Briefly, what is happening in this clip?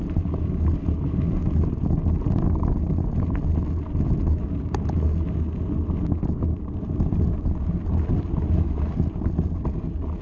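Mountain bike rolling fast over a gravel track: a steady low rumble of tyres and frame vibration mixed with wind buffeting the camera's microphone.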